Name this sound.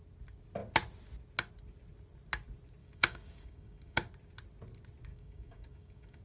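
wood fire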